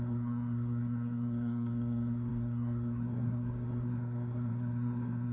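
Self-launching glider's two-stroke engine running steadily under power in the climb, a loud even drone heard from inside the cockpit.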